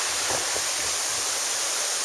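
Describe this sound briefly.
Steady rushing noise of wind and water passing a ship under way, with a few short clicks now and then.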